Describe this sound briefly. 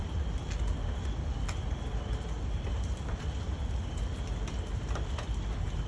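Steady rain during a thunderstorm, with scattered sharp drips and patters over a steady low rumble.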